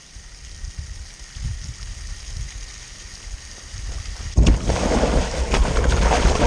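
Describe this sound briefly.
Low wind rumble on the microphone.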